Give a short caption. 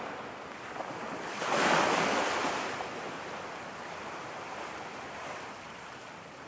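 Ocean surf.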